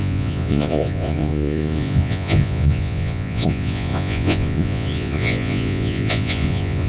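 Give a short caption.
Scattered sharp knocks and clicks of fishing gear being handled in a small boat.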